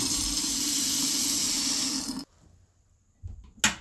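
Small metal casting grains poured from a scoop into the crucible of an electric melting furnace: a steady rushing rattle of metal beads that stops suddenly after about two and a half seconds. One sharp click near the end.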